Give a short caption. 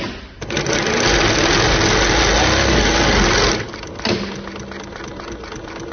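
Twin-needle industrial sewing machine with a roller puller.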